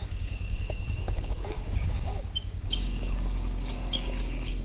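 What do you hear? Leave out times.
Insects, crickets by the sound of it, shrill steadily over a low rumble, with short bird chirps scattered throughout.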